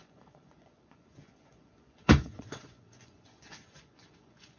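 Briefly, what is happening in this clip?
Small clicks and rustles from things being handled close to the microphone.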